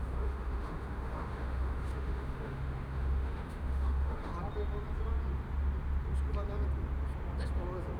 Poznan, Lazarz district, on the corner in front of the old train station - taxi drivers
(binaural) taxi drivers talking their taxi stories and stamping their feet in the cold. some night traffic. a few steel wires clinging on the poles. announcements from train station's megaphones. rumble of the nearby escalator.
Poznań, Poland, 28 November 2014